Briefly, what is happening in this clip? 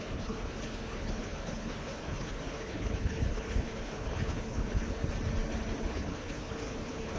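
A horizontal hydraulic waste-paper baler line running: a steady machine hum from its motors and hydraulic pump.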